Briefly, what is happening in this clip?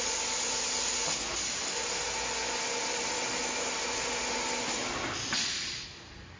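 Automatic door spray-painting machine's spray guns hissing steadily as they atomize paint over the door, over a steady machine hum.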